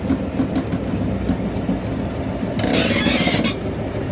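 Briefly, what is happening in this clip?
Sri Lanka Railways Class M10A diesel locomotive passing close by.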